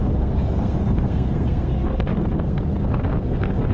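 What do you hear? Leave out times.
Harley-Davidson V-twin engine running steadily at cruising speed, with wind noise buffeting the microphone.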